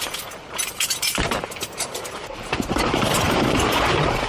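A backpack and gear being handled inside a car: a run of sharp clicks and knocks, with heavier fabric rustling about two and a half to four seconds in.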